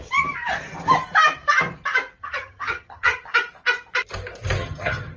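A person laughing in a long run of short bursts, about three a second, with a low rumble of handling noise near the end.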